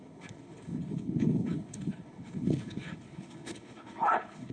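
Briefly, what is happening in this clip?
Several dogs at rough play.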